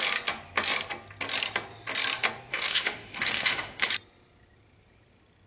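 Socket ratchet wrench turning a bolt on the mower gearbox: a run of short ratcheting clicks, about one and a half strokes a second, that stops suddenly a little past three and a half seconds in.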